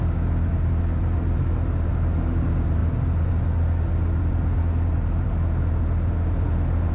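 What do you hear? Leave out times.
Cessna 150's four-cylinder Continental O-200 engine and two-blade propeller droning steadily in flight, heard from inside the cabin.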